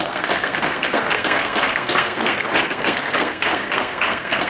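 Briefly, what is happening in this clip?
Audience applauding in a meeting room.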